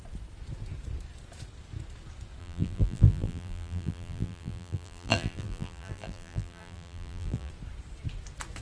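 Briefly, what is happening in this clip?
Metal spoon scooping cottage pie out of a ceramic baking dish and onto a plate.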